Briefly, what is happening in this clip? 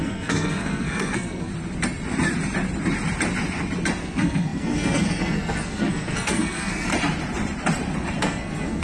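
Diesel switcher locomotive hauling a cut of freight cars slowly past.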